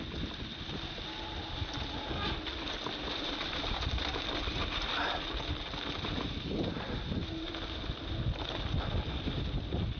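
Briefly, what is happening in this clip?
Wind buffeting an action camera's microphone, mixed with mountain bike tyres rolling over a dusty dirt trail and the bike rattling, as it descends at about 12–15 mph.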